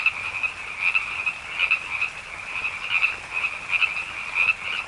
Nichols Canyon Rd, Los Angeles, CA, USA - Frogs in Spring
Quiet evening in the Hollywood Hills... aside from the frogs. Tried a few different mic techniques. Binaural turned out the best.